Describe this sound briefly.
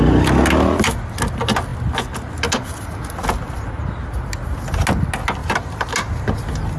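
Irregular metallic clicks and clinks of a ratchet and socket on the engine mount bolts.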